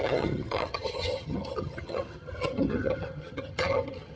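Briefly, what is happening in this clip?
Hard plastic hull of a 1:32 scale model tugboat being handled and turned over in the hands: faint rubbing and scattered light taps and clicks.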